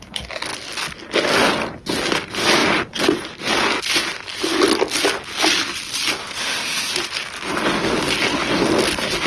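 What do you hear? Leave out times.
Soaked, mushy bar soap being lathered into thick foam.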